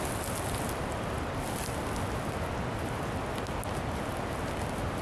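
A steady hiss with a few light crackles and one sharp tick about four seconds in, as a hand brushes through dry conifer needle litter on the forest floor.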